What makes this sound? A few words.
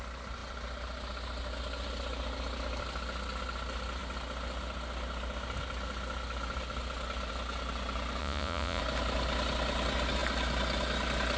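truck engine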